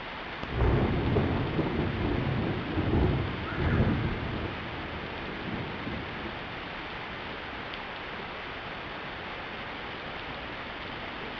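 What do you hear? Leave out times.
Steady heavy rain falling on the street.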